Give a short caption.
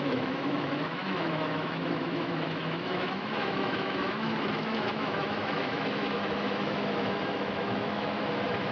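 Silver Crest high-speed blender running steadily, pureeing chunks of apple, banana and orange into juice, with a constant motor hum under the churning.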